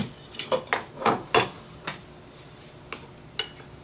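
Metal parts of a saw jig clinking and clacking as they are handled and fitted together: a string of sharp, irregular clicks, thickest in the first two seconds, then two more spaced out near the end.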